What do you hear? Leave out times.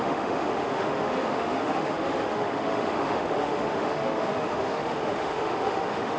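Car engine pulling hard under acceleration, heard from inside the cabin under heavy wind and road noise; the engine note climbs in pitch a few times.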